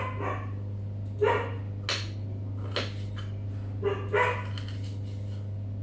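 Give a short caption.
A dog barking repeatedly, about nine short barks at uneven intervals.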